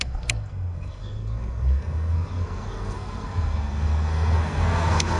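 Low rumble of a running vehicle that grows louder in the second half, with a few sharp metallic clicks from pliers working the spring hose clips on a diesel fuel filter, two about half a second in and two near the end.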